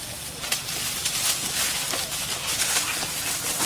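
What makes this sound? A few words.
leaves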